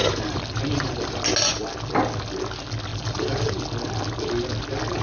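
Creamy mushroom sauce bubbling at a simmer in a wide pan, small pops over a steady low hum, with a couple of sharp louder clicks about one and a half seconds in.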